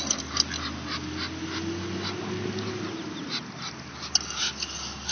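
Muscovy ducks pecking corn from a plastic cup, with a few short sharp clicks of beaks on the cup and kernels. Under them runs a low droning tone that slowly rises and falls, then fades out a little over halfway through.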